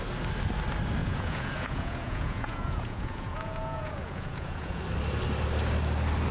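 A Honda CR-V and another SUV driving past close by: steady tyre and engine noise on the road, with a low rumble swelling about five and a half seconds in.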